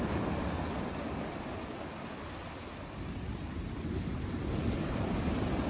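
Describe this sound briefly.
Rough sea surf breaking on the shore.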